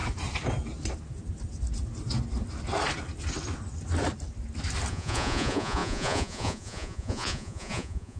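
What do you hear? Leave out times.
Hands wiring a lemon-tree bonsai.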